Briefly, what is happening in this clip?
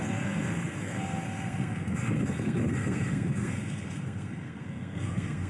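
An Argo-class executive passenger train's coaches rumble past on the rails, and the sound slowly fades as the tail of the train runs away down the track.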